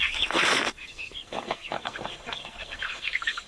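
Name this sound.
chicken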